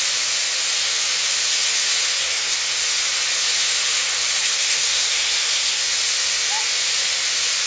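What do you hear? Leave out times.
Steam locomotive 5917, an NSWGR 59 class, standing and venting steam in a steady, unbroken hiss.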